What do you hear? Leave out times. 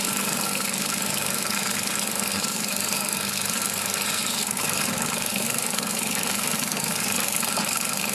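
A few light clicks and knocks as a threaded rod is fitted and tightened into a drill press chuck.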